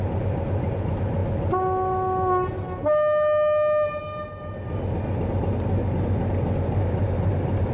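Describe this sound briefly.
Class 37 diesel locomotive's English Electric V12 engine running steadily.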